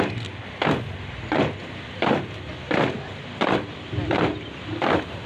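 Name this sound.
marching footsteps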